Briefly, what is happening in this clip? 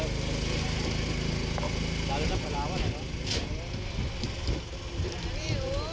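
Multi-passenger shuttle cart's motor running steadily.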